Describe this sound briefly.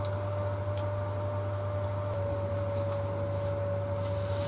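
Precision screwdriver and tiny screws being worked on a DJI Mavic gimbal camera: a few faint small clicks.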